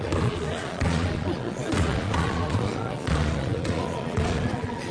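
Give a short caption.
Basketballs being dribbled and bounced on a hard indoor court. The thuds come irregularly and echo in the large hall, over indistinct voices.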